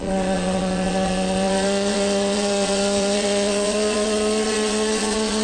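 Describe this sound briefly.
Sport compact race car's engine heard from inside the car, held at high revs lap after lap.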